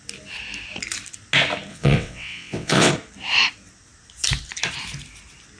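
Felt-tip pens knocking against a wooden tabletop as one marker is put down and another picked up, several sharp knocks, with faint scratching of a marker tip on paper between them.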